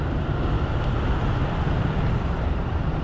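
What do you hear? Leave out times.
Steady road traffic noise from passing vehicles.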